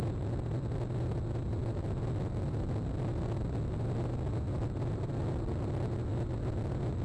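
A small motorboat's engine running steadily as it moves across the water, heard as a constant low rumble.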